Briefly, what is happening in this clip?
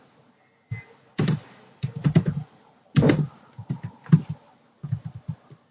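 Irregular clicking and tapping of computer keyboard keys and mouse buttons, with a few louder knocks.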